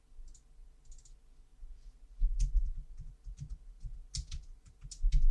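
Scattered, irregular clicks of a computer mouse and keyboard, with a couple of louder dull knocks, one around halfway through and one near the end.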